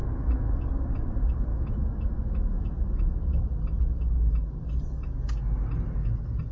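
Low engine and road rumble inside a Jeep's cabin while it tows a travel trailer, with the turn-signal indicator clicking steadily and evenly as the vehicle turns.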